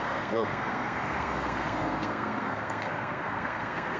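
Steady road traffic noise from cars driving along the street.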